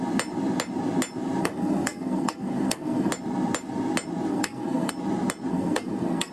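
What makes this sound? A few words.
hammer on anvil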